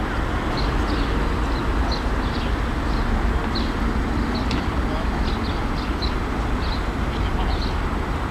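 Small birds chirping in short high calls, about two a second, over a steady low outdoor rumble.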